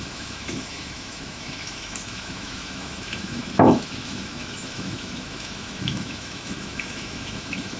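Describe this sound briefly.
Small pieces of meat frying in oil in a pan: a faint sizzle with scattered tiny pops. A single sharp knock.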